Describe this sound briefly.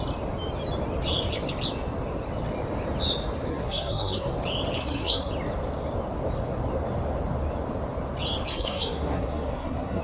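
Steady background noise.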